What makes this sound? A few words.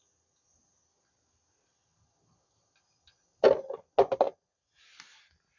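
ratchet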